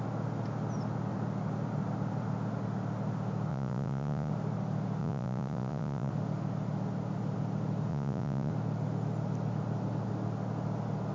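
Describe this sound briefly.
JR Freight DF200 diesel-electric locomotive's engines working, heard from a distance with the train not yet in sight: a steady low engine hum.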